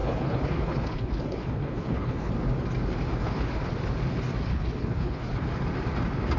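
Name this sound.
car wash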